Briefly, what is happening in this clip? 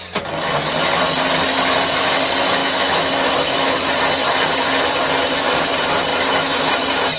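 Milling machine table power feed running as it traverses the table to the next valve guide, after a few clicks of the controls.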